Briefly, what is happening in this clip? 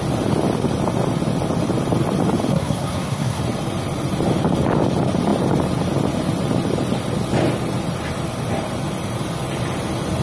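A ship's engine running steadily under a constant rush of wind and sea noise, with a few louder thumps.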